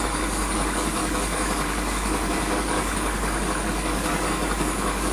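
A steady mechanical hum, like a motor running, with a thin high whine above it.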